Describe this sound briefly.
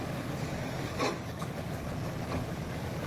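Sanman 6000 tractor engine running steadily while driving an Ambal straw baler.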